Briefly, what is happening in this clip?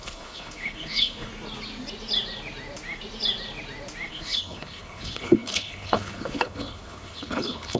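Small birds chirping in quick, repeated calls.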